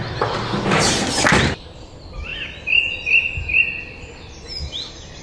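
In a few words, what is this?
birds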